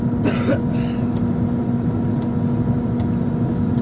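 Airliner cabin noise from a window seat during the approach descent: a steady rumble of engines and airflow with a constant low hum. A brief noise cuts across it about half a second in.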